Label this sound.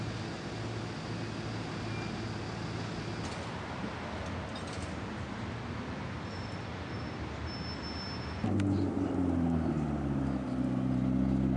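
car engine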